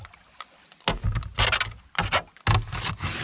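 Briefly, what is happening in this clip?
Kayak knocking and scraping against a fallen tree as it is hauled and scooted over it.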